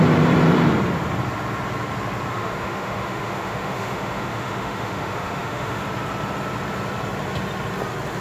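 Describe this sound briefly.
Fire truck engine running fast and steady.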